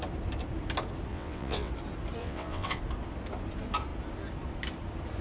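Scattered light clicks and taps, roughly one a second, from hands and fittings working a blanket-wrapped glass balustrade panel, over a low steady background rumble.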